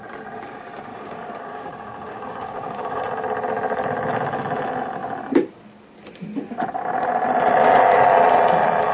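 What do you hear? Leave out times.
Electric motor and gears of a model diesel locomotive, a Class 20 in Railfreight grey, whirring as it runs along the track with a few sharp clicks.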